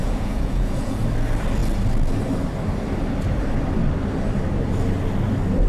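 A car driving along a city street: a steady low rumble of engine and road noise.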